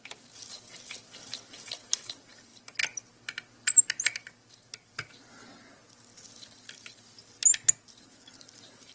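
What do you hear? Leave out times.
Scattered small clicks and ticks of a tiny #0000 Phillips screwdriver and tweezers working the miniature screws out of a Canon 6D camera's main circuit board, over a faint steady low hum.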